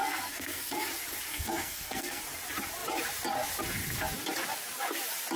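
Metal utensil clinking and scraping against a pan as food is stir-fried, with irregular strikes about two or three times a second over a steady sizzling hiss.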